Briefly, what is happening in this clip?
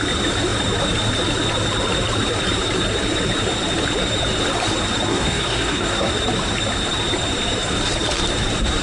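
Steady rainforest ambience: an even hiss with a high, steady tone above it, broken by a few faint clicks.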